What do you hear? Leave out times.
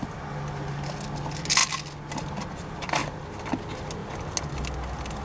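Rummaging through a bag: scattered clicks, rattles and short crinkles as items are moved about and pulled out.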